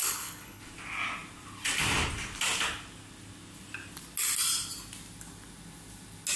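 Metal spoon clinking and scraping against ceramic bowls as sushi fillings are scooped out: about five sharp separate clinks, the loudest about one and a half seconds in with a duller knock under it.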